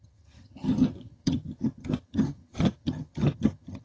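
Die-cast Matchbox toy car pushed back and forth by hand along an orange plastic Hot Wheels track. Its wheels and body make a string of short clicking, scraping rattles, about three or four a second, beginning just under a second in.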